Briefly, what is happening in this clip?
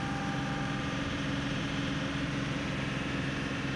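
John Deere compact tractor's diesel engine running steadily.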